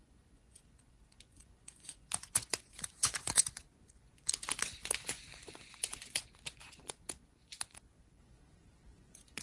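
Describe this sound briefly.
Thin plastic bags of diamond-painting drills crinkling and crackling as a strip of them is handled, in several bursts with quiet gaps between.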